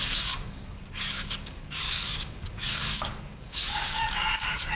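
Papaya being shredded into strips with a knife: a series of rasping scrapes, each about a second long.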